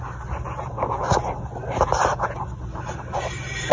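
Rustling and scraping of a handheld phone camera being worked up into the underside of a car over a steady low hum, with one sharp knock near the end.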